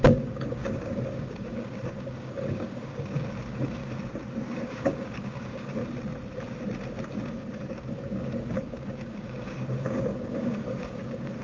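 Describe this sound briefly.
Wind and water rushing past a sailing yacht's hull under sail.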